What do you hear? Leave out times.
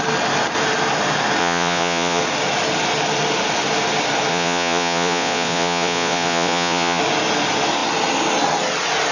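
Gas blowtorch flame hissing steadily on the hot end of a test-tube Stirling engine, while the engine runs fast and its glass tube assembly vibrates with a steady mechanical hum.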